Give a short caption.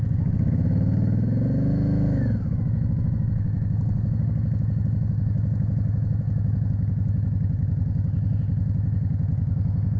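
Yamaha Drag Star 650's 649 cc V-twin running at low revs as the bike rolls slowly through a low-speed manoeuvre.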